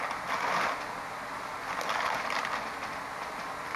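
A man sniffing twice into an open snack-chip bag held to his face, the plastic bag rustling in his hands.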